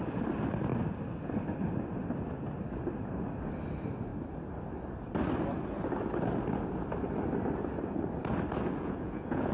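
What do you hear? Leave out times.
Aerial fireworks display: a continuous run of bangs and crackles from shells bursting.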